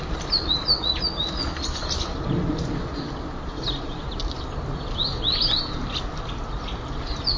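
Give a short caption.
Small songbirds chirping, with short high calls coming in scattered clusters, over a steady low background hum.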